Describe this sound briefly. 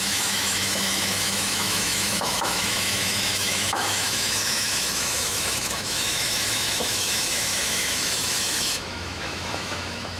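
Aerosol cleaner spray can hissing in one long continuous spray as it washes down engine-bay parts.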